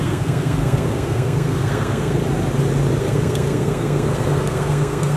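Steady low rumble of outdoor background noise, with a few faint high ticks.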